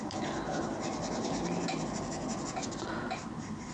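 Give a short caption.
Graphite pencil scratching faintly on paper while shading the nostrils of a drawn nose.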